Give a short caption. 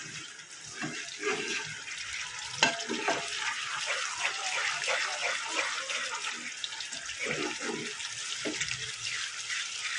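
Spiced yogurt masala sizzling in oil in a pan, with a spatula scraping and stirring through it. This is the frying stage, where the yogurt's water is cooked off so the masala fries in the oil.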